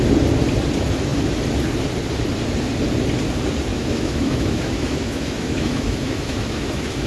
Soundscapes > Nature
STORM-Samsung Galaxy Smartphone, MCU Thunderstorm, Heavy Rain, Loud Boom At Beginning Nicholas Judy TDC
Thunderstorm with heavy rain - thunder boom in the very beginning.